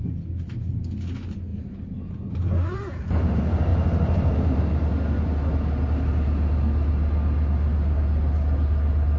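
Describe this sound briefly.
A diesel locomotive runs with a loud, steady low drone as a double-deck passenger train moves slowly along the platform.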